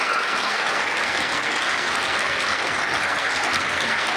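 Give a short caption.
Audience applause: a hall full of children and adults clapping steadily.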